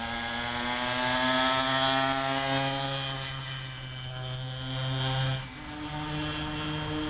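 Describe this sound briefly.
Small 50 cc two-stroke engine with a racing big-bore kit and race carburettor, powering a converted kick scooter at high revs.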